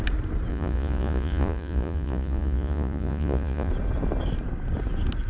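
Wind rumbling hard on the camera microphone of a rider on a Kaabo Mantis Pro electric scooter, with scattered short knocks and rattles throughout.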